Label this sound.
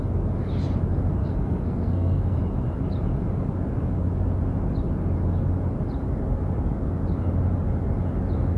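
ambience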